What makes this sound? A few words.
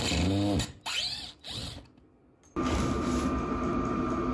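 impact driver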